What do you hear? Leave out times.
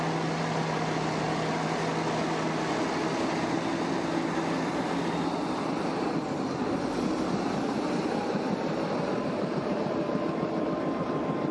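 Caterpillar D8K crawler tractor's diesel engine running steadily under load as it tows a 463G hydraulic scraper stripping topsoil.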